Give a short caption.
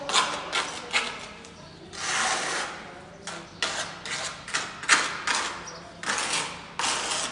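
Trowel scraping and spreading wet cement along a wall above a skirting tile, in many short strokes with a few longer smears.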